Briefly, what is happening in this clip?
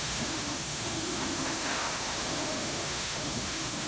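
High-pressure water jet from a Kranzle K1322TS electric pressure washer blasting a tyre and wheel well.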